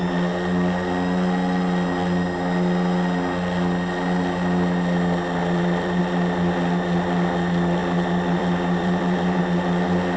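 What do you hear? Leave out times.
A 450-size quadcopter's four Multistar 2212 920kv brushless motors spinning 10x4.5 propellers in flight, heard close up from a camera mounted on the frame. It is a loud, steady drone with a strong low hum that wavers slightly in pitch.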